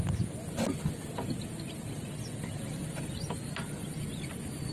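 Field ambience: a faint steady high insect drone with a few faint short chirps, broken by three sharp clicks about a second in, a moment later, and near the end.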